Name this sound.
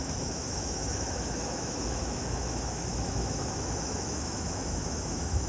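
cicada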